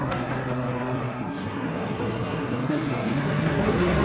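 Steady low hum of a motor vehicle engine in road traffic. It eases slightly midway and builds again toward the end.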